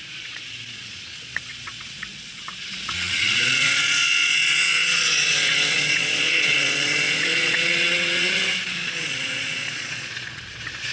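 Rally car engine at a distance, coming up about two and a half seconds in and revving hard, its pitch rising and falling with gear changes and throttle. It drops back briefly near the end, then picks up again.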